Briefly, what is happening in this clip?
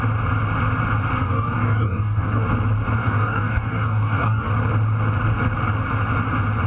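Motorcycle engine pulling steadily at road speed, with wind rushing over the camera's microphone as a loud, even drone.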